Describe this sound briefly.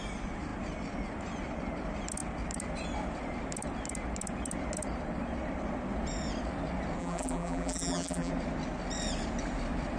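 Small birds calling: scattered sharp high ticks and several short chirps that sweep downward.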